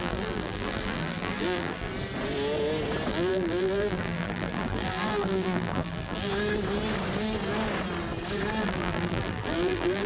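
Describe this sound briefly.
Youth motocross dirt bike engines at close range. They hold revs at the starting gate.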